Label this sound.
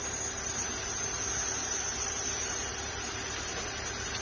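insects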